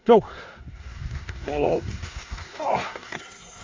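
A voice calls "Go", then mountain biking begins on a leaf-covered trail: a steady low rumble of riding and wind noise on the microphone, with two short vocal sounds along the way.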